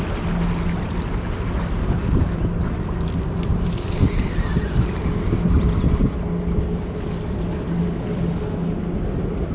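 Steady low drone of a boat's engine, with wind on the microphone and small waves washing against the rocks; the rumble swells for a couple of seconds around the middle.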